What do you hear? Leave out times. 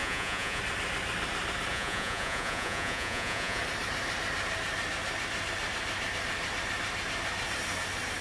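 Band sawmill running, its blade sawing a large teak log on the moving carriage: a steady mechanical drone.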